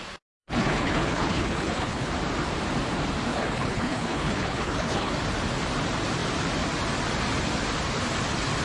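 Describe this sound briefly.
Waterfall rushing.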